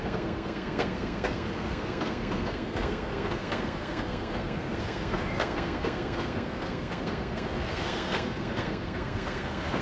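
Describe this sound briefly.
Autorack freight cars of a long train rolling slowly past over a road crossing, their wheels clacking steadily over the rail joints.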